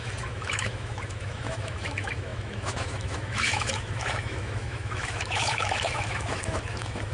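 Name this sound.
water splashing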